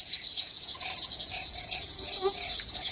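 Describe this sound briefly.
Night insects chirping.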